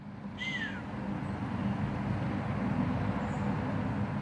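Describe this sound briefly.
Outdoor woodland ambience: a steady rushing hiss that fades in and out.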